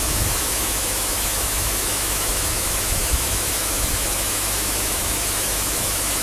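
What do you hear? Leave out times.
Steady rushing and bubbling water in an aerated biofloc shrimp tank: many aeration points churning the water into foam while fresh water pours in from a pipe. A faint low hum runs underneath.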